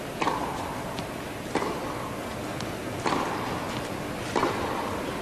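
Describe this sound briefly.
Tennis ball struck back and forth with rackets in a baseline rally.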